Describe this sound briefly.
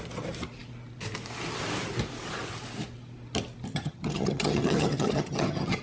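A small folding knife cutting the packing tape on a cardboard shipping box: clusters of scraping and clicking.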